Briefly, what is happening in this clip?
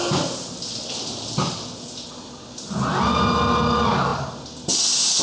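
Haas UMC 750 SS five-axis CNC mill working under flood coolant between drilling operations.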